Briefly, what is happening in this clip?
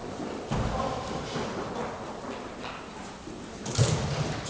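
Indistinct talking in the distance over a steady hiss, with a few thumps.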